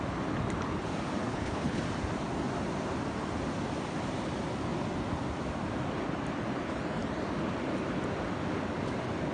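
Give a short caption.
Canal water rushing steadily through a small dam.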